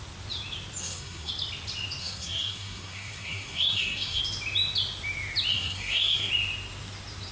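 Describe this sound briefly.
Several small birds chirping and singing in quick, short calls over a steady low hum of outdoor ambience.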